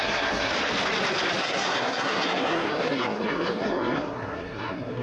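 Dassault/Dornier Alpha Jet's twin Larzac turbofan engines in a display climb: a steady jet roar that eases slightly near the end.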